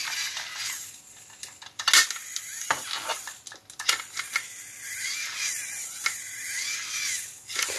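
Small DC gear motor running at low voltage, driving a 3D-printed plastic scotch yoke crank that rocks a model excavator bucket back and forth. It gives a faint whine that wavers up and down in pitch. Light plastic clicks and knocks are scattered through it, the sharpest about two seconds in.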